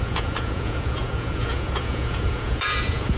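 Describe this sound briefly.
Scattered metal clinks and knocks as steel press dies and an aluminum baffle sheet are handled and set down on an aluminum block under a shop press.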